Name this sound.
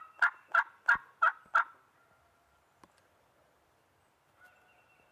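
turkey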